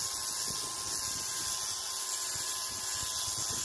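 Angle grinder running at a steady high whine while its disc abrades excess mortar and cement smeared over the face of brick.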